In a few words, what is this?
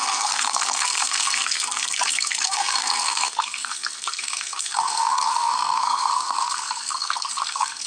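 running water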